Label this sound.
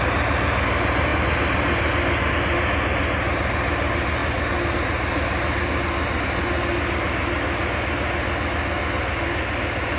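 truck engine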